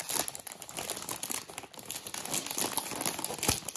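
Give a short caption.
Crinkly plastic snack bag being pulled and torn open and handled, with dense crackling and crinkling that stops only in short pauses.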